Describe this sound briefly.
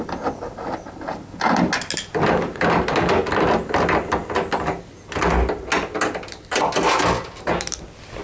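A hand screwdriver undoing the screws in a tumble dryer's sheet-metal back panel, with irregular clicks, scrapes and rattles of the tool and screws against the metal.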